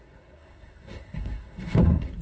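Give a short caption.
Knocks and rubbing on a plywood kitchen cabinet as it is handled.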